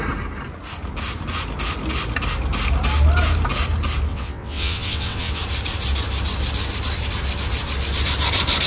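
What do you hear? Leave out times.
A steel knife blade being sanded by hand with sandpaper, a rhythmic rasp of quick back-and-forth strokes in several runs with short pauses between them.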